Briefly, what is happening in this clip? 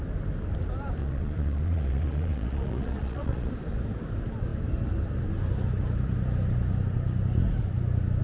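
Steady city street traffic rumbling.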